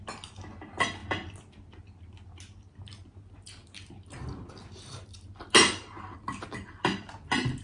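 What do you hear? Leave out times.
Close-miked eating sounds: chewing and mouth clicks while eating fried fish and rice by hand, with scattered sharp taps and clinks of plates.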